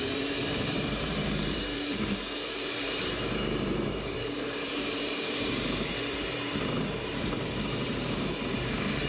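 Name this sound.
hand mixer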